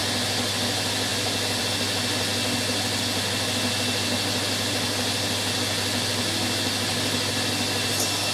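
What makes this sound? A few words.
table saw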